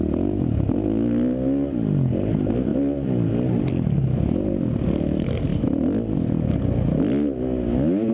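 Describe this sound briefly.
Dirt bike engine revving hard and dropping off, over and over, as the rider accelerates and shifts through the gears, heard close up from the rider's own bike.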